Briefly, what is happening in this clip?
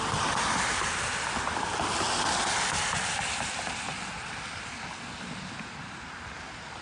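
An SUV driving past close by.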